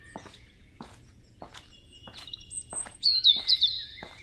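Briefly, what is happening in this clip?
Several songbirds singing in short, varied phrases.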